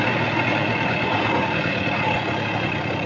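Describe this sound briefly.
A motor vehicle's engine running at a steady speed: an even hum with a few held tones.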